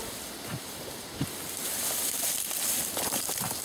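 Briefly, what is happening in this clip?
Dry weeds and brush crackling and rustling as someone pushes through them.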